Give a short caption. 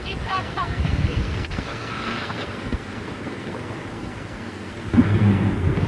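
Outdoor ski-slope ambience: faint, indistinct voices over a noisy background.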